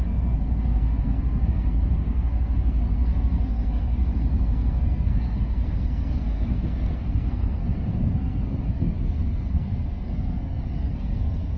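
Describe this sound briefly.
Steady low rumble of ship and shipyard machinery, with a faint hum.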